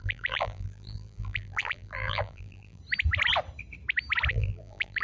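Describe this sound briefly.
Common quail calling: short, sharp notes repeated over and over in quick groups of two or three.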